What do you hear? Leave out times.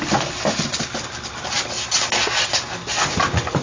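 Kittens scuffling and pawing on corrugated cardboard: irregular scratching, rustling and light tapping.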